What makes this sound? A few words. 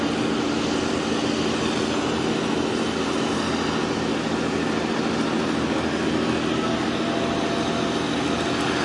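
ship engine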